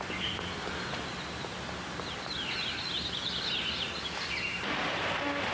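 Birds chirping in a quick cluster over steady outdoor ambience. About four and a half seconds in, the background changes suddenly to a louder, steady street noise.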